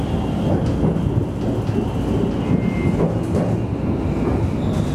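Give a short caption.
Alstom Citadis tram running along its track, heard from the driver's cab: a steady rumble of wheels on rail. A few sharp clicks come through, and a faint high whine rises and falls.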